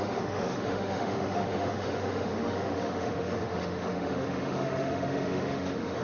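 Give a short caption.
Race car engine running hard, heard from inside the stripped, roll-caged cabin, its pitch rising and falling with the throttle over steady road and wind noise.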